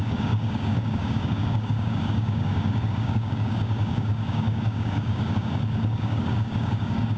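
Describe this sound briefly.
Grumman Ag Cat's Garrett TPE331-6 turboprop engine and propeller running steadily in flight, heard from inside the open-sided cockpit as a loud, heavy low drone. The drone carries the uncomfortable resonance this airplane produces.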